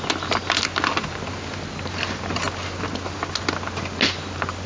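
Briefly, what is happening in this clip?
Plastic bag crinkling and small clicks of things being handled, faint.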